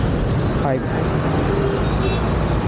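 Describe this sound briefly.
Road traffic: a motor vehicle's engine running close by, a steady low rumble.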